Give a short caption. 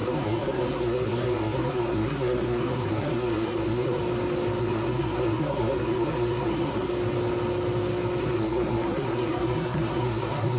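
Wood lathe running at a steady speed with a pen blank spinning between centres: a constant motor hum and whine that does not change.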